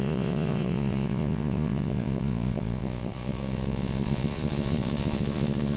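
Mini bike's single-cylinder Predator 212 engine running at speed, then about halfway through dropping to a slower, uneven pulsing as the bike slows, with wind rushing past.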